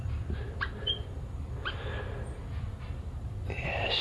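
Tufted capuchin monkey giving a few faint, short rising peeps, followed near the end by a brief louder rustling hiss.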